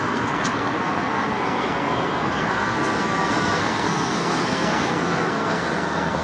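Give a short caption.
Steady, even noise of road traffic.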